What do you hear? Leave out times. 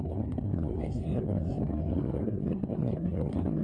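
Hoofbeats of a horse moving fast over a grassy, sandy track, heard from a rider's helmet camera.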